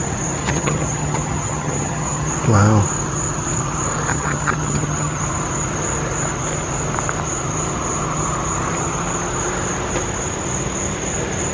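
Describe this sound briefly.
Night crickets chirring in a steady, fast high trill, with a few short knocks.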